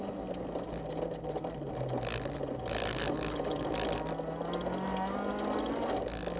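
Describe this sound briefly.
Honda CRX rally car's engine heard from inside the cabin while driving a stage, over steady tyre and road noise.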